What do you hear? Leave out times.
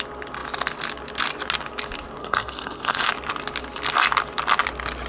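Foil wrapper of a baseball card pack being torn open and crinkled by hand.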